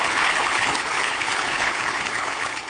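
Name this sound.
applause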